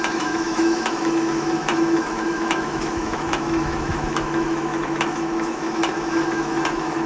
Tallinn, Baltijaam drainpipe - Tallinn, Baltijaam drainpipe (recorded w/ kessu karu)
hidden sounds, water drips and a station announcement amplified by a station gutter drainpipe at Tallinns main train station.
Tallinn, Estonia, 20 April 2011